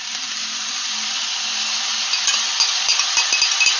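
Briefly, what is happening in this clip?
Chicken breast and vegetables stir-frying in a stainless steel pan.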